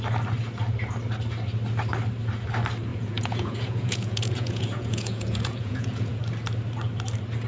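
Coloured sand on a sticky sand-art sheet: grains pattering and crackling as they are sprinkled and rubbed in by fingers, with small paper rustles, in a steady run of irregular little clicks. A steady low hum sits under it throughout.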